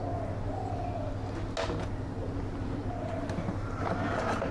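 Handling noises on a workbench: one sharp click about one and a half seconds in, then a quick run of small clicks and rattles near the end as wires and a small plastic part are handled. A steady low hum runs underneath.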